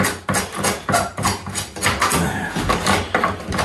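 Hand screwdriver driving the screws that fix plastic adjustable legs to a kitchen base unit: a run of short sharp mechanical clicks, about three a second, like a ratchet.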